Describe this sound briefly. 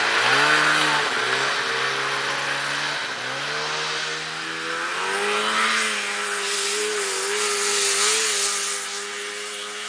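1996 Polaris XCR 440 snowmobile's two-stroke engine revving hard as the sled rides past, its pitch swinging up and down with repeated throttle blips.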